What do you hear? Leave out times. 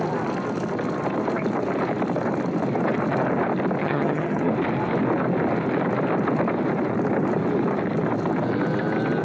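A herd of cattle bellowing and lowing as it stampedes, over a steady din of hooves.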